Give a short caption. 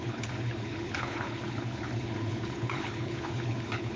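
Hot oil sizzling and crackling in a wok of deep-frying food, with a spatula stirring in the pan.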